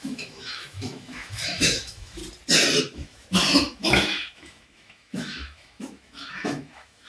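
Pigs grunting during mating, a boar mounted on a sow. The grunts come as a series of short, rough calls at uneven intervals, loudest around the middle and fainter toward the end.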